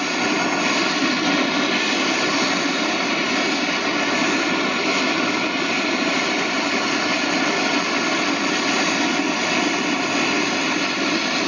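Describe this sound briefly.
Gas blowtorch flame burning with a steady, even rushing roar while it heats aluminium for Lumiweld brazing, bringing the joint up to the temperature at which the filler rod melts on the aluminium.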